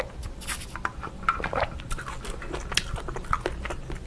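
Close-miked eating sounds: a woman chewing a mouthful of bibimbap, with wet mouth clicks and smacks and a few sharper clinks of a spoon against a stainless steel bowl.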